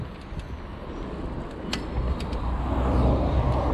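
A car engine running close by in street traffic, growing louder from about halfway through, over the steady rumble of riding a bicycle on the road. A few sharp clicks are scattered through.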